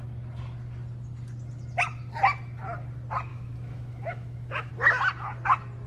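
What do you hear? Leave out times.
Dogs barking excitedly.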